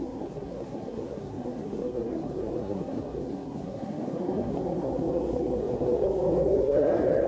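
Low, rushing outdoor noise that swells louder over the second half.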